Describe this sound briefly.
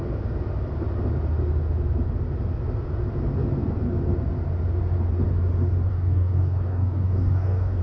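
Silver Fern diesel railcar under way, heard from the driver's cab: a steady engine drone mixed with wheel-on-rail noise and a few sharp clicks.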